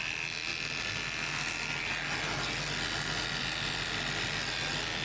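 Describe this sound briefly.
Cordless electric dog clippers running steadily as they shave a dog's coat, a constant motor hum.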